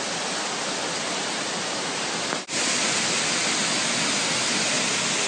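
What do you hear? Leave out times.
Steady rushing of a tall waterfall.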